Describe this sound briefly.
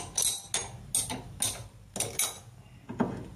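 Scattered metallic clicks and clunks from hands working the controls and tooling of a stopped metal lathe, coming in small clusters.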